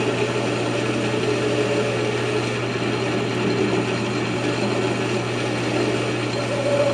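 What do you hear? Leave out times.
South Bend 13-inch lathe running with a steady hum while a turning tool cuts a shallow oil relief into a half-inch 1018 steel shaft.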